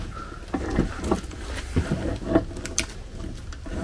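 Scattered light metallic clicks and taps from hand work on a Mercruiser MR-1 sterndrive's upper housing: a seal is being pried out with a pick while the driveshaft is turned, engaging the gears.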